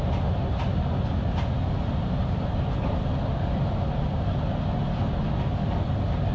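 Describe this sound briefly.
Sprinter New Generation (SNG) electric multiple unit running at speed, heard from the driver's cab: a steady low rumble with scattered light clicks from the wheels on the track.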